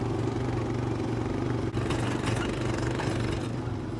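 Honda Foreman 450 ATV's single-cylinder four-stroke engine running at a steady pace while it tows a field sprayer.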